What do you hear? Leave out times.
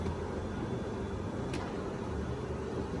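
Spindleless veneer peeling lathe running as it peels veneer: a steady, dense mechanical din with a steady hum underneath and a few sharp clicks.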